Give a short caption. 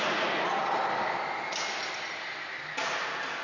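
Small electric foam aerobatic RC plane's motor and propeller running with a steady hum.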